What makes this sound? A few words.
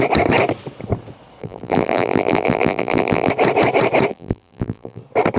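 airsoft rifle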